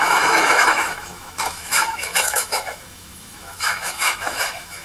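Rough scraping and rasping strokes. One long scrape opens, followed by two groups of short strokes.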